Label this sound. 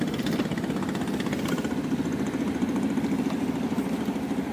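boat engine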